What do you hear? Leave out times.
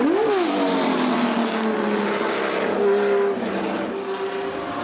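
Porsche 917 racing car's air-cooled flat-12 engine running hard and loud.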